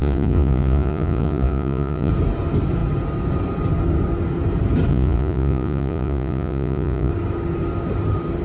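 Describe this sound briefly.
DSB IR4 electric multiple unit running at speed, heard from inside the carriage.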